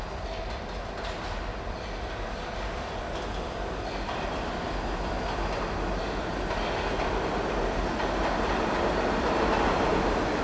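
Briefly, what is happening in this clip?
New York City Subway G train approaching along the track into an underground station: the steady noise of its wheels running on the rails grows louder as it nears.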